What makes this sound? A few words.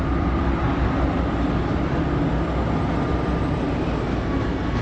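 freight train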